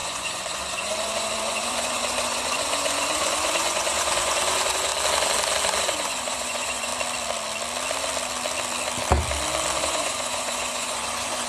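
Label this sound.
toy motor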